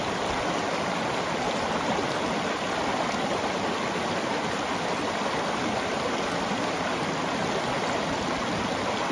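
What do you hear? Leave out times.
Shallow rocky stream running over cobbles and a small riffle: a steady, even rush and babble of water.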